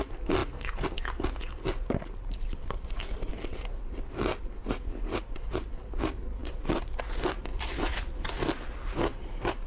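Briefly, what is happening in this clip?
Close-miked chewing of shaved blender ice with milk powder: a steady, dense run of crisp, crackling ice crunches.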